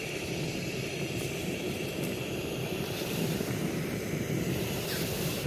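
Jetboil Zip canister gas stove burning, its burner making a steady, even rushing noise.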